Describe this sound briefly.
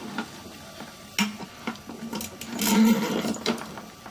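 Sewer inspection camera's push cable being fed off its reel into the drain line: scattered clicks and knocks.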